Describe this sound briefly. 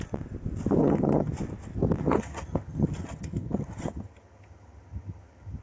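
Wind buffeting the camera microphone in uneven gusts.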